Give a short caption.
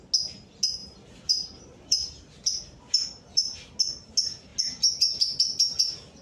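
Caged lovebird calling.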